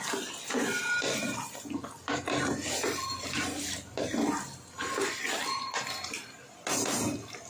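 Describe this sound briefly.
A wooden spatula stirs chicken pieces through thick gravy in a stainless steel pot. It scrapes and knocks against the pot many times in quick, uneven succession.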